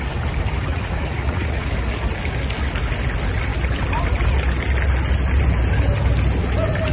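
Garden pond fountain splashing: a steady hiss of water spraying up and falling back onto the pond, with a low rumble underneath.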